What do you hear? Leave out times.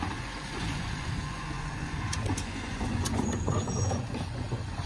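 Automated side-loader garbage truck working close by.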